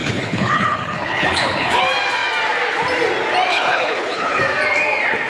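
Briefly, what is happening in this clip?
Basketball game on a hardwood gym floor: the ball bouncing as it is dribbled, sneakers squeaking, and players and spectators calling out, in a large echoing hall.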